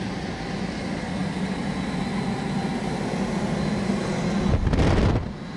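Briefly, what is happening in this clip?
Steady hum and whirr of running industrial machinery with a faint high whine, growing slightly louder.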